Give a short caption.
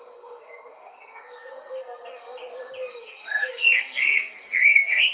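Common blackbird singing.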